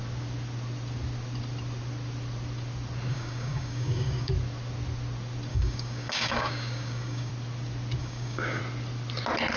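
A steady low hum with faint handling sounds as a thread whip finish is tied at the head of a fly in a vise, with one sharp click about six seconds in and a few more clicks near the end.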